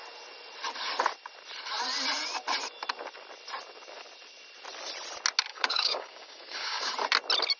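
Cordless drill running in several short bursts, boring pilot holes into small pine blocks, with squeaky bit-in-wood noise and knocks from the wood pieces being handled.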